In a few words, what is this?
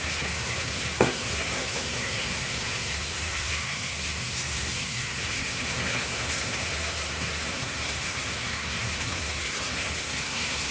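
frying fish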